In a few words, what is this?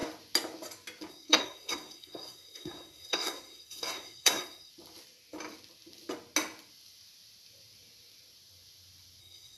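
stirring pan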